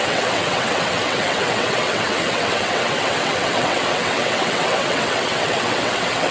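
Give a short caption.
Waterfall sheeting down a broad rock face into a plunge pool: a steady, unbroken rushing of falling water.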